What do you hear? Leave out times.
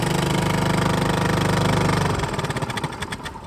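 Small Honda four-stroke outboard motor running at low revs.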